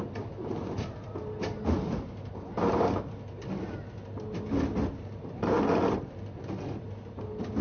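Broken drinks vending machine's motorized delivery mechanism whirring and clicking, with three loud clatters about three seconds apart as its plastic delivery cup knocks about.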